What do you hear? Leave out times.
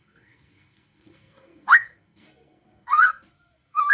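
White-rumped shama (murai batu) giving its besetan.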